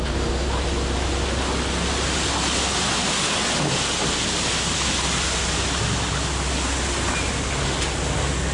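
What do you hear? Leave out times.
Concrete mixer truck's diesel engine running steadily, with a rushing wash of wet concrete coming down the chute over it.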